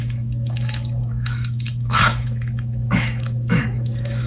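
A small plastic condiment packet of honey roasted barbecue sauce being tugged and torn open by hand, giving a few short crinkles and tearing sounds, the loudest about two seconds in, over a steady low hum.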